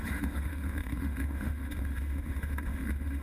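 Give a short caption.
Mountain bike rolling over a leaf-covered dirt singletrack, heard through the on-bike camera's microphone: a loud, steady, deep rumble of wind and tyre noise, with small knocks and rattles from bumps in the trail.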